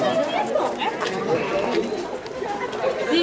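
Crowd chatter: several people talking at once, their voices overlapping so that no single voice stands out.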